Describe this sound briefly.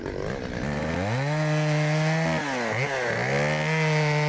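Stihl two-stroke chainsaw being revved up and down several times, its note rising and falling.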